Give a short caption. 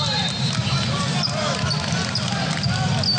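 Basketball arena sound during live play: a ball dribbled on the hardwood court, sneaker squeaks and a steady crowd murmur.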